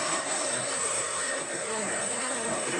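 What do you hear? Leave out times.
Router spindle of a homemade CNC machine running at speed, its small end mill cutting through a plastic sheet.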